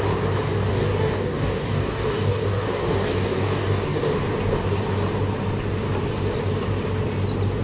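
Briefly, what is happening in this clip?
Steady low rumble of a large ship's engines, with a constant droning hum and no change in pace.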